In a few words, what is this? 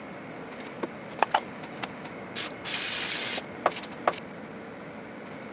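aerosol spray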